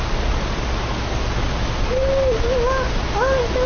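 A toddler making faint wordless whiny hums: a handful of short rise-and-fall notes in the second half.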